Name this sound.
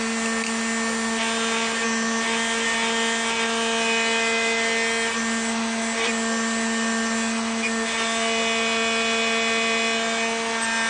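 CNC router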